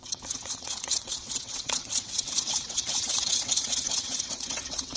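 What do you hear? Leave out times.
Packed dust, lint and grit sliding and pouring out of a Bissell PowerForce Helix vacuum's dust bin onto carpet.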